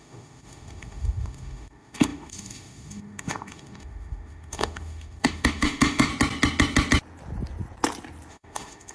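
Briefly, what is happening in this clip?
Cooking sounds at a small electric pot of broth: liquid dripping and sloshing, and a metal spoon clinking and stirring against the pot.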